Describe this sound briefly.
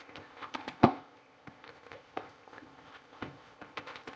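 Cardboard box and its packing being handled as a camera is unpacked. Scattered sharp knocks and clicks of the box and flaps against a wooden table, with stretches of rustling packaging.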